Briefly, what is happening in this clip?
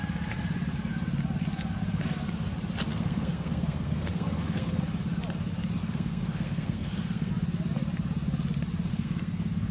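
A small engine running at a steady low hum, with light scattered clicks over it.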